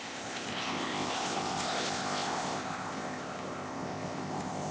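Air and tyre noise rushing in through an open car window while driving on a wet, slushy road: a steady hiss that swells about a second in.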